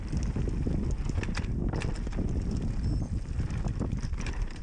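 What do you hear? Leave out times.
Wind rushing over the camera's microphone as a mountain bike descends a dirt trail, with tyres rolling on dirt and frequent short rattles and knocks from the bike's chain and suspension over bumps.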